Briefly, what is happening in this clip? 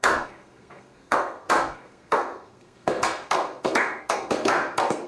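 Slow clap.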